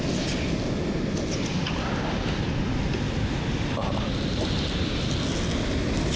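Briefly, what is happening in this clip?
A bar of surf wax rubbed fast back and forth over a surfboard deck, a loud scraping rub.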